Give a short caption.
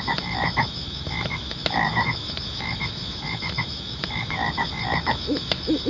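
Frogs croaking in a forest ambience: repeated short calls over a steady, fast-pulsing high-pitched chorus.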